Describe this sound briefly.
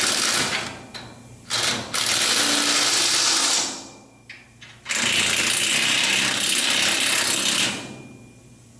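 Cordless impact wrench hammering in the steering box mounting bolts.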